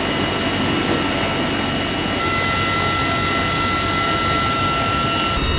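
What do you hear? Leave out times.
CH-53E Super Stallion helicopter running, heard from its cabin. A steady rotor rumble with the whine of its three turboshaft engines. The tone and balance change abruptly a few times.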